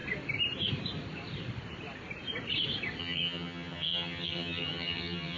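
Small birds chirping faintly, many short overlapping calls from several birds, over a steady low background rumble.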